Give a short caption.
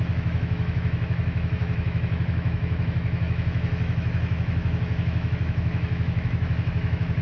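A boat's engine running steadily at low revs: a constant low drone with a fast, even throb, heard close up from on board.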